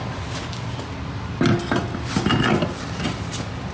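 Metallic clanks as a steel wheel is fitted onto the hub and lug studs: one sharp knock about one and a half seconds in, then a short cluster of ringing clinks.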